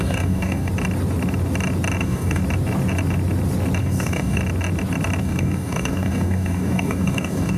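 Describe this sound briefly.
Motorboat engine running steadily at cruising speed, a constant low drone, with the hull rushing through the water.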